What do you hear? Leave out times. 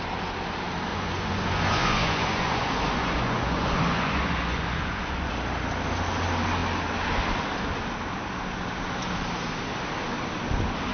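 Motor vehicle travelling along a street.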